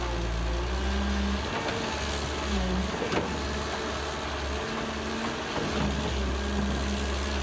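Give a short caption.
Diesel engines of a Shantui SD13 crawler bulldozer and a Zoomlion ZE210E hydraulic excavator running under load, the engine note rising and falling as they work. There are a few sharp knocks of stone and steel.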